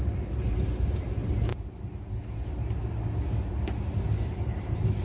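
Steady low rumble of a moving passenger train, heard from inside the coach, with one sharp click about one and a half seconds in.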